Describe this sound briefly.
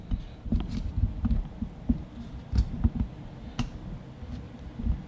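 Handling noise from a camera being set up and positioned: irregular dull thuds and bumps, with a few sharp clicks.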